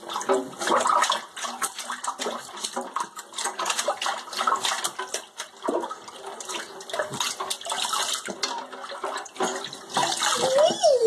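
A baby splashing with his hands in bath water in a kitchen sink: irregular small splashes and slaps on the water. Near the end a voice rises and falls in pitch.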